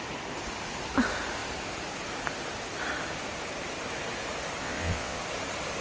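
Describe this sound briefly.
Steady rush of Tinker's Creek running over shallow rocky rapids.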